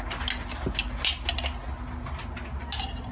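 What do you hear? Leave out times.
Kitchen clatter: dishes and cutlery clinking and knocking in scattered sharp clicks.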